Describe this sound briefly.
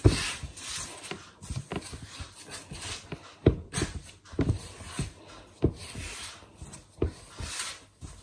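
Hands kneading soft, sticky bread dough on a flour-dusted wooden chopping board: repeated squishing, pushing and slapping strokes at an irregular pace.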